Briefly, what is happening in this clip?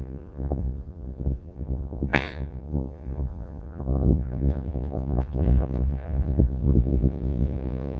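Hyundai SUV driven hard off-road, its engine revving up and down with the tyres and body rumbling over rough ground.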